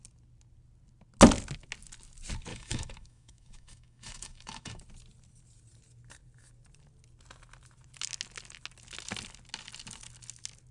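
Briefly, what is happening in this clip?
A molded block of hard, dry gym chalk broken by hand.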